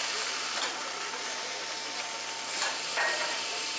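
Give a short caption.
Steam hissing steadily from the standing DB class 01 steam locomotive 01 150.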